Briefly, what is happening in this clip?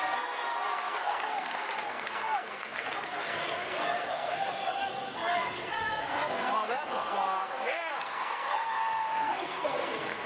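Basketball game sound: the ball bouncing on the hardwood court and players' footfalls, under continuous crowd chatter and shouting from the bleachers.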